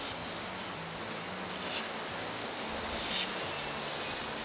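Oiled raw tuna steaks sizzling as they are laid on a hot griddle pan, a steady hiss that swells about two seconds in and again near the end as more steaks go down.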